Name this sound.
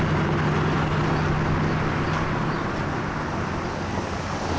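car engine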